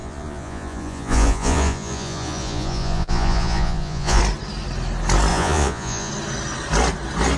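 Road and engine noise heard through a dashcam while a loaded dump truck ahead overturns onto its side, with several heavy low thuds and rumbles, the first about a second in and a cluster near the end.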